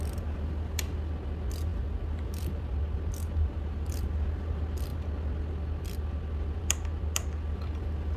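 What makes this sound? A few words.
hand tools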